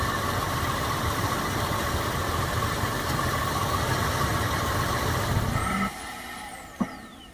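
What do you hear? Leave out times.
Toyota FJ Cruiser's engine running steadily.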